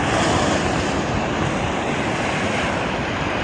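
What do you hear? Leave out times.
Sea surf breaking and washing up onto a sandy shore, a continuous rushing with wind buffeting the microphone.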